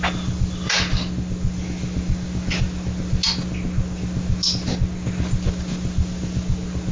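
Laptop keyboard keystrokes, sparse and irregular single clicks a second or so apart, over a steady low hum.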